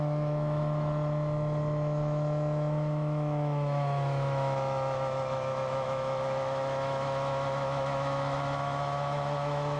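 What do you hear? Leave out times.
Subaru STI race car's turbocharged flat-four engine under hard acceleration, heard from inside the cabin.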